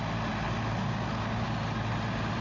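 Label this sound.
skid steer loader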